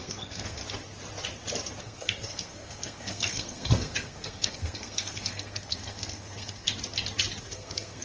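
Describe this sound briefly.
Potato-stuffed bread rolls deep-frying in hot oil in a kadhai: a steady, fine crackling sizzle.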